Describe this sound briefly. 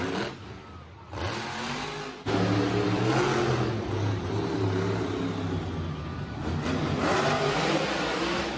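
Monster truck engines revving hard and falling off again and again on an arena dirt floor, with sharp knocks as the trucks bounce and tip over.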